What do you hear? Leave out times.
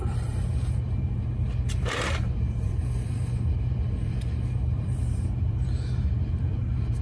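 Small stones clicking against each other and the plastic container as a hand picks through them.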